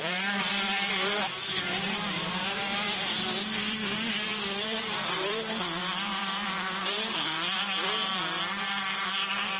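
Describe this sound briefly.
Several two-stroke motocross bikes racing, their engines revving up and down through the gears as they pass, several at once and overlapping.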